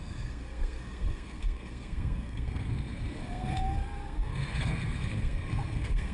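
Sport fishing boat under way in rough sea: a steady engine rumble and the rush of churning wake, with wind buffeting the microphone. A short rising pitched tone sounds about three and a half seconds in, and a sharp knock comes about a second later.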